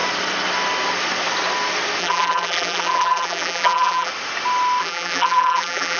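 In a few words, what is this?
excavator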